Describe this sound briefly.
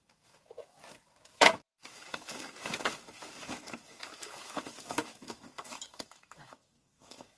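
Dry bamboo poles being handled and moved: a few separate knocks as poles are picked up and set down.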